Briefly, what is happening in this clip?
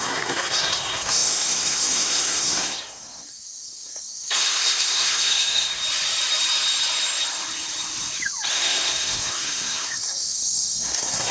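Petrol string trimmer running and cutting grass along a concrete path edge, its engine pitch rising and falling as it is worked.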